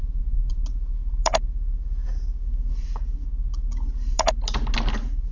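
Computer mouse clicks: two crisp press-and-release clicks about three seconds apart, with a few faint ticks between them and a brief soft rustle just after the second.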